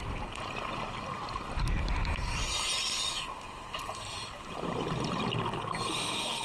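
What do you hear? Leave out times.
Scuba regulator breathing heard underwater.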